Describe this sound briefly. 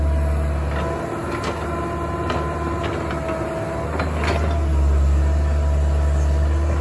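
Kobelco excavator's diesel engine running as it digs, with a steady whine above the deep engine hum and a few sharp metal clanks.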